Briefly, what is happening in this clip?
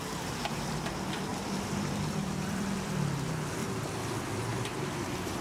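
Steady background noise of a street-food kitchen.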